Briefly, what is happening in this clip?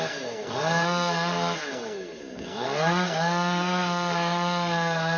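Two-stroke chainsaw cutting through a sonokeling (Indian rosewood) limb high in the tree.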